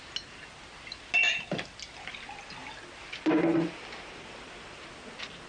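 A drink being poured into a glass, with a few short clinks and knocks of glassware.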